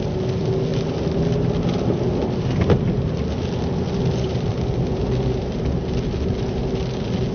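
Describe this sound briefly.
Inside a car driving on a wet road in rain.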